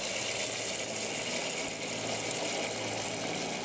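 Kitchen tap running full, a steady stream of water pouring into a stainless steel pot packed with chicken bones and vegetables as it fills.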